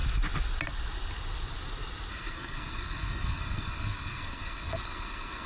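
Steady rush of river water, with a hand scoop digging into gravel in a plastic bucket: a handling rumble at the start, a sharp clink about half a second in and a lighter knock near the end.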